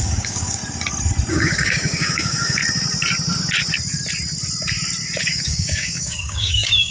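Steady high-pitched insect chorus, like crickets or cicadas, with scattered soft footfalls on a dirt path.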